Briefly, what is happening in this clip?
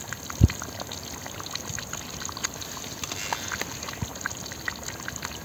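Thick tomato stew simmering in a pot over a wood fire: steady bubbling with scattered small pops and crackles from the pot and the fire beneath, a few of them louder.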